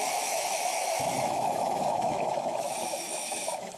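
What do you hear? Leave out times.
Scuba diver breathing through a regulator underwater.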